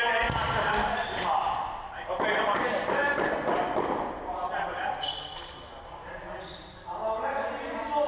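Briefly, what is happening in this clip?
Voices calling out in an echoing sports hall, with a few sharp thuds of a ball on the floor.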